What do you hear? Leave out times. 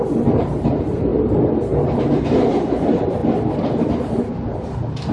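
Running sound of a JR 205 series electric train with external-fan traction motors: a steady hum of motors and fans mixed with wheel noise, and clicks as the wheels pass over rail joints.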